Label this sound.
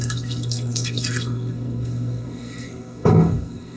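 pouring water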